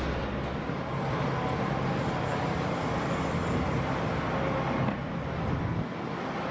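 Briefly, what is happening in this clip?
Steady, loud vehicle and engine rumble.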